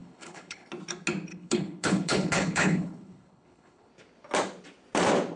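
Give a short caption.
A hammer striking a steel chisel wedged behind a tapered roller bearing on an LT77 gearbox layshaft, driving the bearing off without a puller.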